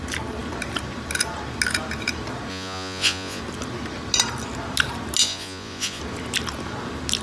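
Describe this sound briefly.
Close-up chewing of fried chicken with ranch: irregular short wet mouth clicks and smacks, a few noticeably louder than the rest.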